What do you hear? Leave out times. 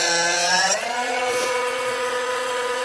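Drill Doctor drill-bit sharpener's motor whining as a drill bit in its chuck is ground in the side port that thins the tip. The pitch sags and recovers again and again as the bit is worked against the grinding wheel.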